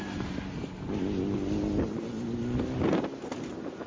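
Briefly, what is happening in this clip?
Rally car engine approaching and accelerating on a gravel stage.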